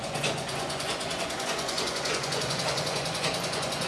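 Electric sewing machine running steadily with a fast, even rattle over a low motor hum.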